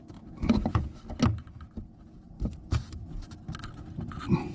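Irregular clicks and knocks of a wrench's metal jaws against the tap's fixing nut under the sink, as the tool is fitted and worked around the nut.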